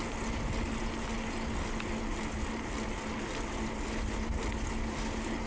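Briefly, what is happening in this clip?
Wind buffeting a clip-on microphone and tyre noise from a bicycle riding on the road.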